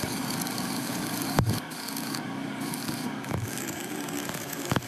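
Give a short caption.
Stick-welding arc on the steel hub of a tractor bull gear, crackling and sizzling steadily.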